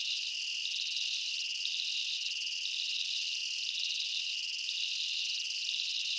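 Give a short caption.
Insect chorus of crickets or cicadas.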